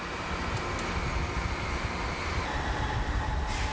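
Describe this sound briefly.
Factory machinery running in a crankshaft plant.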